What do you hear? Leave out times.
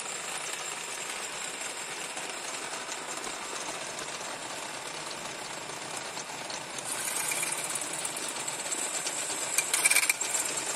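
Drill press motor running and its twist bit drilling into a thin slotted metal disc clamped in a vise.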